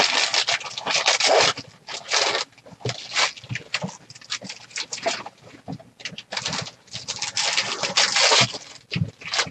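Trading-card pack foil wrappers crinkling and tearing, with cards being handled and laid down, in faint irregular rustles that come in bunches near the start and again near the end.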